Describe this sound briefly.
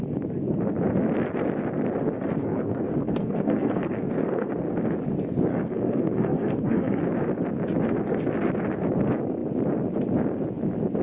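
Wind buffeting the microphone in a steady rumbling rush, with a few faint sharp knocks of tennis balls being struck and bouncing on the clay court.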